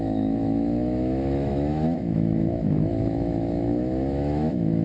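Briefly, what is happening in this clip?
Dirt bike engine being ridden hard, heard from the rider's seat: the revs rise and fall again and again as the throttle is opened and closed along a bumpy track.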